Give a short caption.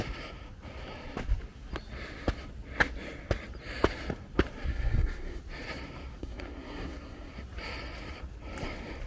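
Heavy, rhythmic breathing of a hiker climbing a steep track, with footsteps on the path over a steady low rumble.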